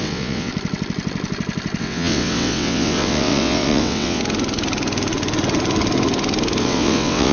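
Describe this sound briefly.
Snowmobile engine running steadily.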